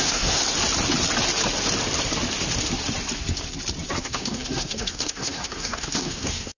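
Horse-drawn cart moving along a muddy, waterlogged track: a steady noisy rush with frequent irregular knocks and rattles. The sound cuts out completely for a moment just before the end.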